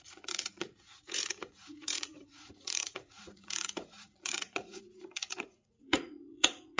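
Ratchet wrench clicking in short runs, about one run a second, on its back-strokes as it tightens the oil filter housing cap of a Mercedes M272 V6 to torque. A few single sharp clicks near the end.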